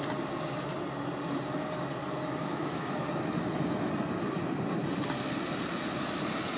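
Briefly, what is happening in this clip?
JCB JS200 LC crawler excavator working with a log grapple: diesel engine and hydraulics running steadily with a thin steady whine, and scattered knocks of wood and steel.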